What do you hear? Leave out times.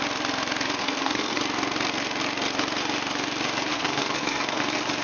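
Cub Cadet 125 garden tractor's single-cylinder Kohler engine running steadily as the tractor is driven.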